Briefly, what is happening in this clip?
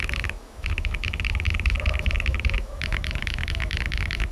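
Fast typing on a Cheap60 mechanical keyboard with Glorious Panda tactile switches and ePBT keycaps, modded with PE foam and the Tempest mod.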